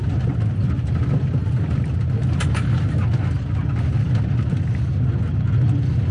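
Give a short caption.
Motorhome driving.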